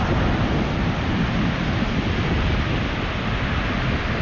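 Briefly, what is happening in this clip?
Small waves breaking and washing over the shallows, with wind buffeting the microphone as a steady low rumble.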